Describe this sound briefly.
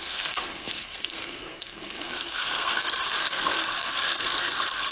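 Scattered clicks and rattles of fishing tackle being handled.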